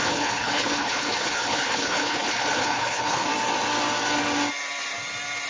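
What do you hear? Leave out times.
Countertop blender motor running at speed, grinding dried juice pulp into a powder in its glass jar.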